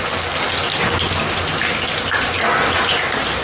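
Masala-coated king fish (surmai) steaks frying in hot oil in a pan: a steady sizzle with scattered crackles and pops, and a louder burst of crackling about two and a half seconds in.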